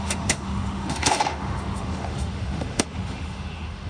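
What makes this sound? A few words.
vehicle engine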